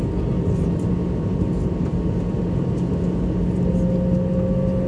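Steady cabin noise inside a Boeing 717 on approach: rushing air and the rear-mounted Rolls-Royce BR715 turbofans running with a constant low hum. A second, higher steady tone joins about three and a half seconds in.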